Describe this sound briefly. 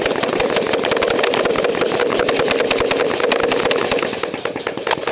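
Automatic gunfire in a firefight.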